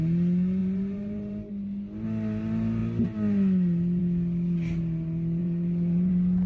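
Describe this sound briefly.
2016 Ford Focus Titanium's four-cylinder engine through its modified exhaust, heard from inside the cabin.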